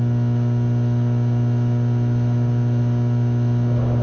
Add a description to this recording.
Ventilation System, Depew Place.